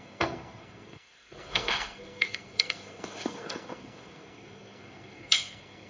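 Scattered light clicks and taps of kitchenware at a nonstick frying pan holding a little oil, as whole cloves are added, with two sharper ticks near the end.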